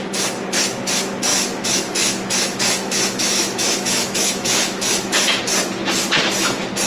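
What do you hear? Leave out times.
Electric arc welding.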